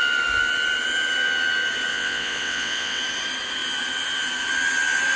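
Electric motors of a VTOL RC model airplane in flight, a steady high whine over a hiss. It fades a little in the middle and grows louder again near the end.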